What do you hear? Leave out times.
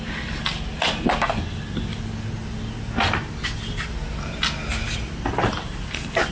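A string of clicks, knocks and clatters as a small travel trailer is closed up: the entry steps and door of a Riverside Retro trailer being handled.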